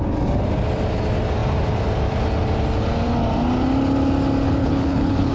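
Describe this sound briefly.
Jet boat's junkyard 5.3-litre LS V8 running on open 8-into-1 headers, over the rush of water.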